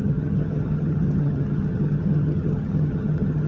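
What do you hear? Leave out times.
Steady cabin noise of a Boeing 787-9 Dreamliner in flight: an even low rumble of engines and airflow that does not change.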